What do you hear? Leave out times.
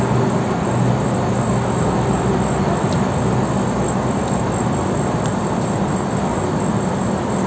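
Steady high-pitched insect chorus with a low, even rumble beneath it.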